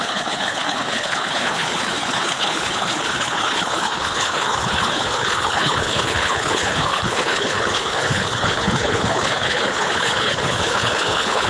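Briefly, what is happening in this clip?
Water gushing steadily from a borewell pump's outlet pipe into an irrigation channel, a constant rushing noise.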